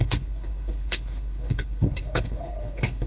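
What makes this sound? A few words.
dome light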